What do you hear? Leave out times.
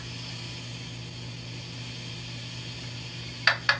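Mink frog calling.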